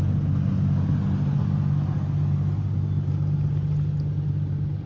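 A steady, low-pitched motor hum with no change in pitch.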